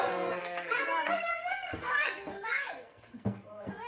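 Several voices, children's among them, talking and calling out over each other, loudest in the first second.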